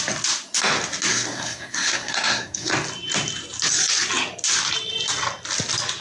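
Metal spoon scraping and knocking against a steel bowl while stirring a thick semolina-and-curd batter, in irregular strokes about two a second.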